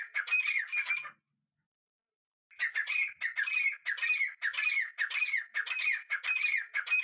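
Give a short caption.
Grey francolin calling.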